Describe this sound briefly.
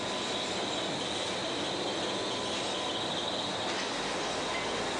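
Rotary PET bottle filling machine running: a loud, steady mechanical clatter and hiss with a faint steady whine through it.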